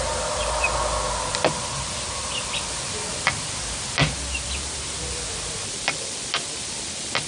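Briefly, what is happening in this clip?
Young chickens pecking.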